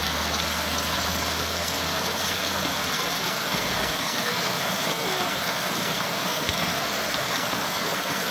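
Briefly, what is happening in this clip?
Small woodland stream trickling and splashing in little cascades over stones and fallen branches, a steady even rush of running water.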